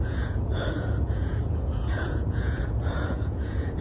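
A runner breathing hard in a steady rhythm while going uphill, over a constant low rumble.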